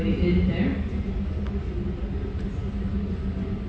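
Steady low rumble of a gas-fired glassblowing glory hole furnace burning, with a voice heard briefly in the first second.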